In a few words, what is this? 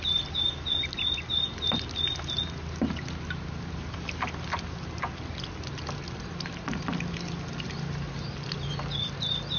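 duckling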